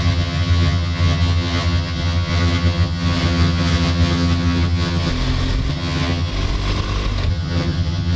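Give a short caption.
BMW R1200GS Adventure's flat-twin engine running under way on the road.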